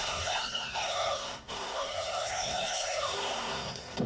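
Heavy metal entrance door squealing on its hinges as it swings: two long, drawn-out squeals that slide down and back up in pitch.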